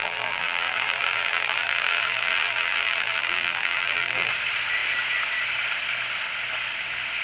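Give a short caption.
Pesto-coated roast chicken sizzling in hot oil and pan juices in a stainless steel skillet just out of a hot oven.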